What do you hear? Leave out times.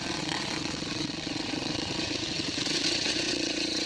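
Dirt bike engine running while riding a rough trail.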